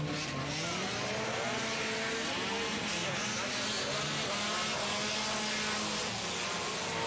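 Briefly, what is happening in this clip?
A field of four-cylinder enduro race cars running together on the track, many engines overlapping, their pitch rising and falling as they rev.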